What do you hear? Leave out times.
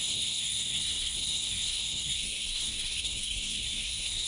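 Dense, steady chorus of forest insects chirring and buzzing.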